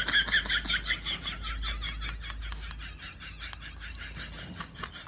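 Dachshund puppy whimpering in a rapid run of short, high-pitched squeaky cries, about five a second, growing fainter.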